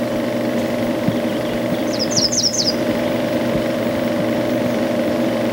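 A small songbird singing one short phrase of several quick, high, slurred notes about two seconds in, with a faint single note at the very start. A steady low hum runs underneath.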